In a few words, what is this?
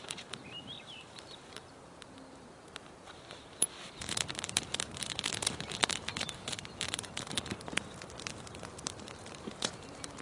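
campfire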